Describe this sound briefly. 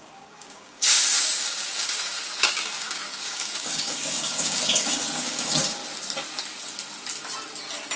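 Egg-coated bread slice shallow-frying in a little oil in an aluminium kadai.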